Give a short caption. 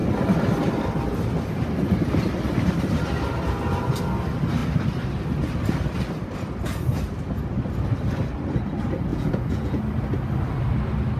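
Metra bilevel passenger cars rolling past close by.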